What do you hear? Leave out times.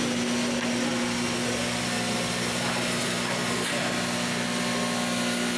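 Dynapower 200 A, 12 V plating rectifier running under load into a load bank: a steady electrical hum under an even rushing noise, with a few faint clicks.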